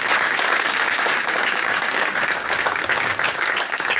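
Audience applauding, many people clapping at once, steady throughout and thinning out just after.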